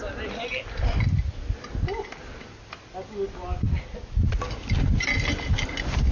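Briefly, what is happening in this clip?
Wind buffeting the microphone in irregular gusts of low rumble.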